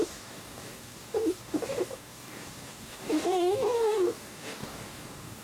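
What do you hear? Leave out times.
A cat's girly warbling purr.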